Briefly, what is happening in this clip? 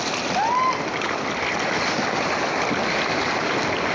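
Sea water lapping and splashing close to the microphone, a steady wash with small splashes.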